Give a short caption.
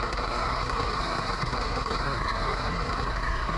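Paramotor engine and propeller running in flight, with the rush of air.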